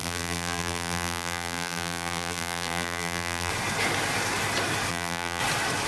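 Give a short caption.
Oil-marinated zucchini slices sizzling on the grates of a gas grill as they are turned over with metal tongs, with an occasional light click of the tongs on the grate.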